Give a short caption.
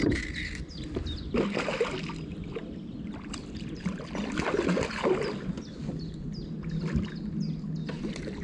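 Intermittent water splashing and sloshing at the lake's edge.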